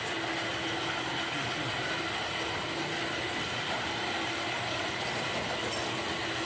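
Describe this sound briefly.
Kiddie boat ride running: a steady mechanical rumble from its turning drive as the boats circle the water trough, with a low hum that comes and goes and a few faint clicks.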